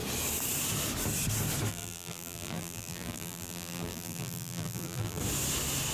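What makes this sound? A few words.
whiteboard eraser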